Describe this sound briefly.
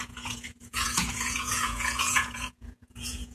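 Metal spoon stirring and scraping in a cooking pan in several short bursts.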